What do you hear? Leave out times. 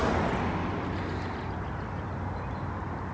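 Outdoor background noise.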